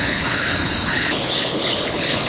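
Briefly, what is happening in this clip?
Night ambience.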